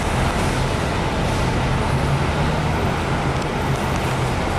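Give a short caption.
Mitsubishi Fuso Aero Midi MK bus's 6M61 inline-six diesel engine running low and steady as the bus pulls slowly into a bus stop.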